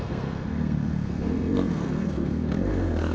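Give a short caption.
Kawasaki four-stroke motocross bike's engine under race riding, its pitch climbing hard and falling away again and again as the throttle is opened and shut through corners and jumps, with a few brief dips as power is cut. Wind rushes over the helmet-mounted microphone.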